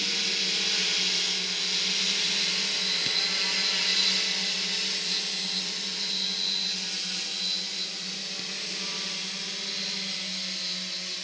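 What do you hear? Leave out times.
Electric quadcopter hovering overhead: its motors and propellers make a steady whirring buzz with a faint high whine.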